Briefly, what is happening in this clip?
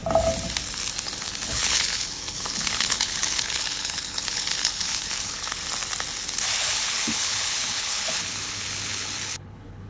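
Broccoli, zucchini, mushrooms and green pepper sizzling in hot olive oil in a frying pan.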